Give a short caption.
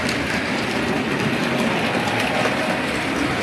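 Model railway train running along the track: a steady whirring rumble of the motor and wheels, with light, irregular clicks as the wheels cross rail joints and points.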